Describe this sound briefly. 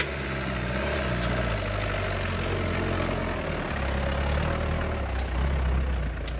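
Engine of a modified off-road 4x4 running and revving up and down as it works along the trail.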